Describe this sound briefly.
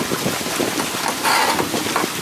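Lake water lapping and splashing around people wading waist-deep, with wind on the microphone and several short splashes scattered through.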